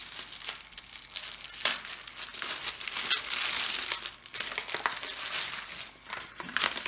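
Crinkling and rustling of a clear plastic bag of small diamond-painting drill packets being handled, in irregular bursts with small clicks and a busier stretch around the middle.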